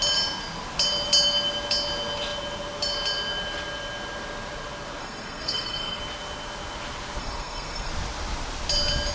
Berlin, Gardens of the World, Korean Garden - gate bell
a small bell/wind chime ringing at one of the gates in Korean Garden